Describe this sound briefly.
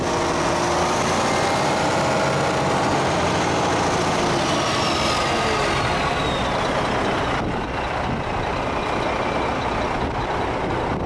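Diesel engine of a 1996 Mack concrete mixer truck running steadily.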